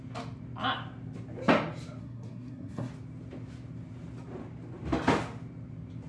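A handful of short knocks and scrapes, about four spread over six seconds, from someone getting up from a wooden chair and rummaging in a cardboard box. A steady low hum runs under them.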